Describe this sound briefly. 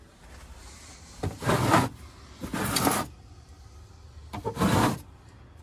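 Sliding wooden doors of an overhead camper cabinet pushed along their tracks.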